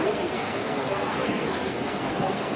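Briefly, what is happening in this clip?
Indistinct chatter of several people, voices overlapping, over a steady background hum of a large hall.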